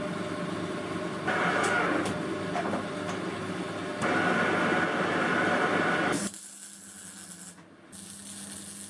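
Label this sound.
metalworking machines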